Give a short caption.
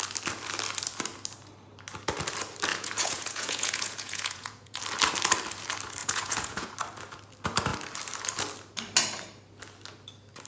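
Plastic wrapper of a chocolate creme wafer pack crinkled and torn open by hand, in irregular bursts of crackling rustle with short pauses between.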